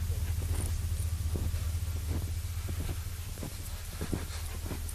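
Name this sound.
footsteps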